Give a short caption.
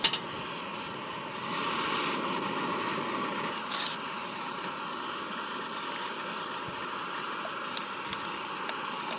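Backpacking canister gas stove burning under a pot, a steady even rushing sound, with a few small clicks and clinks of metal cookware on top.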